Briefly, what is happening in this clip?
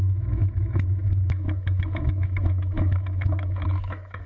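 Wind buffeting a bicycle-mounted camera's microphone, over the rumble and rattle of a loaded bicycle rolling over a rough gravel track.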